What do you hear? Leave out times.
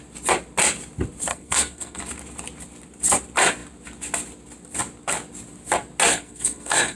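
A thick tarot deck being shuffled by hand.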